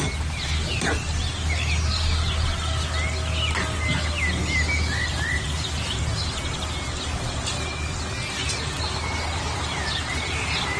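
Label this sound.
stirring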